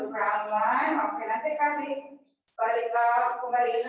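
Speech only: a voice talking, with a brief pause about two and a half seconds in; the words are not made out.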